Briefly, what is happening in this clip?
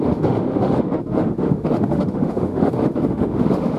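Wind buffeting the microphone.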